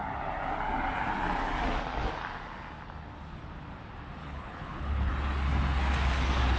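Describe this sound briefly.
Road traffic: several vehicles pass one after another, each swelling and fading.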